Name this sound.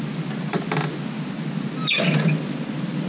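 mower chute flap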